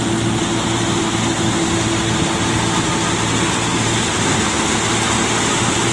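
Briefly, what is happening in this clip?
A machine's engine running steadily at constant speed, a continuous hum without changes.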